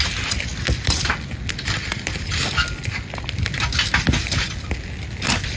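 Campfire crackling faintly with scattered small pops and a few sharp cracks, the loudest about half a second in and another near the end.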